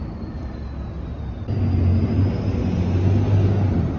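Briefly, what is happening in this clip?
City street traffic with a bus.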